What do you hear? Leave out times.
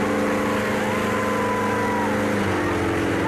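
Kubota tractor engine running steadily.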